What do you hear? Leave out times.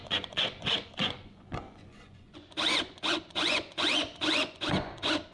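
Cordless drill-driver running screws into the wooden brood box of a hive: a rising motor whine as a screw drives in.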